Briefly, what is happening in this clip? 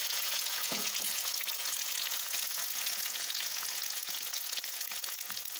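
Egg frying in hot oil in a wok: a steady sizzle with fine spitting crackles.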